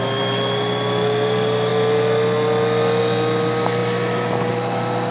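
Two NEMA 17 stepper motors stepping as they trace a test circle, giving a faint whine whose pitch slowly rises, over a low steady hum.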